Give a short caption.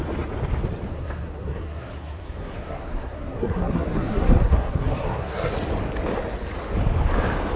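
Wind gusting on the microphone, a low rumble that swells and falls, over the wash of sea surf on shoreline rocks.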